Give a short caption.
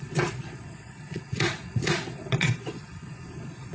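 Kitchen knife chopping tomato on a plastic cutting board: a dozen or so sharp, irregular knocks as the blade strikes the board.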